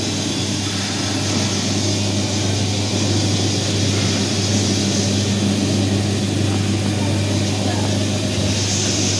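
Olive sizing machine running: its 0.75 kW single-phase electric motor gives a steady low hum, under a continuous light rattle of olives rolling over the grading rods and dropping into the bins.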